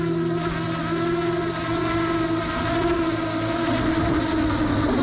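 FPV quadcopter's motors and propellers buzzing steadily in an even, unchanging pitch.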